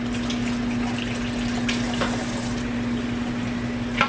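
Kitchen faucet running into a stainless steel sink while hands are washed under the stream. The rush of water carries a steady low hum, and a couple of sharp knocks come near the end.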